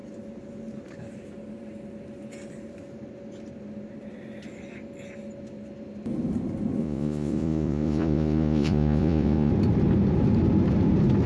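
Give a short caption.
Airbus A320 jet engines heard from inside the cabin: a steady hum with two held tones and light rattles while taxiing.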